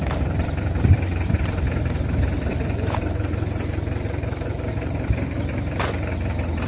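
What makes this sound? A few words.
engine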